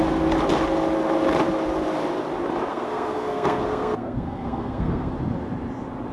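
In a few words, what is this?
outboard motor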